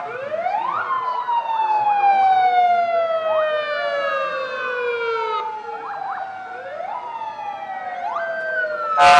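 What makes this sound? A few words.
police siren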